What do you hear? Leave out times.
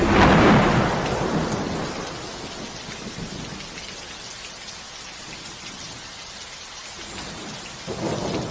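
Heavy rain falling steadily in a thunderstorm.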